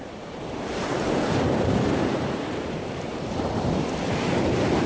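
Ocean waves surging, fading in at the start and swelling twice, about two seconds in and again near the end.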